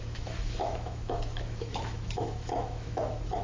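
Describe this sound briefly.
A dog gnawing a golf ball.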